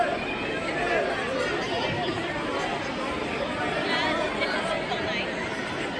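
Crowd chatter: many people talking at once in overlapping babble, at a steady level with no single voice standing out.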